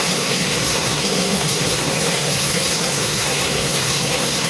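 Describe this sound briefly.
Sprintjett rotary surface cleaner on a pressure washer blasting concrete: a loud, steady spray hiss over the washer's motor.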